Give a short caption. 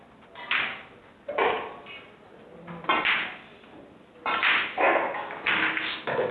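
Pool balls clicking and knocking.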